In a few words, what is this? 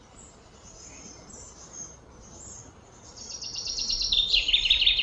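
animal calls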